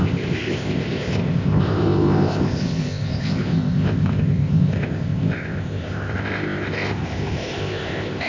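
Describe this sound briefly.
Several small four-stroke pit bike engines racing around a dirt track, revving up and down in overlapping waves as riders accelerate out of turns and over jumps. The engines echo in a large indoor hall.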